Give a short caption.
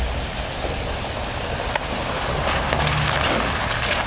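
Off-road vehicles driving past one after another over gravel and shallow icy water, engines running.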